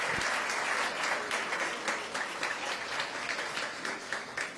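Audience applauding, the claps thinning out and fading away toward the end.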